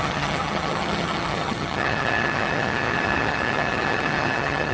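Diesel engines of FDNY fire trucks running steadily, a loud even rumble, with a steady high-pitched tone coming in about two seconds in.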